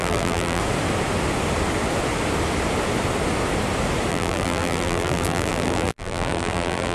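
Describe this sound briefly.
Steady rushing noise like rain or running water.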